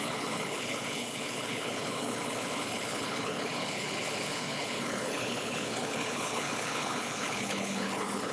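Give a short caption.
Oxy-acetylene brazing torch flame hissing steadily on copper refrigerant pipe.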